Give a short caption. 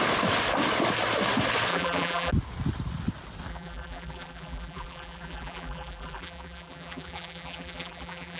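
A horse's hooves splashing through shallow creek water at a gait, with many quick strikes.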